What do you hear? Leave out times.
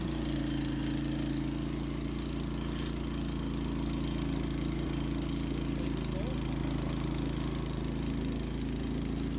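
Honda HS80 snowblower's small engine running steadily after its carburetor was cleaned.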